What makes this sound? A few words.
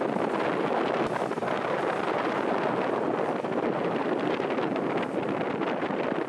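wind and wheels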